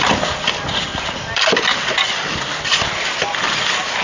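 Irregular scrapes and clinks of a shovel working mortar in a metal wheelbarrow. The loudest is a scraping clatter about one and a half seconds in.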